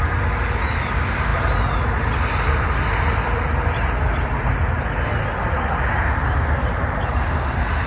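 Rural outdoor ambience: a steady low rumble and hiss, with a few faint, short bird chirps.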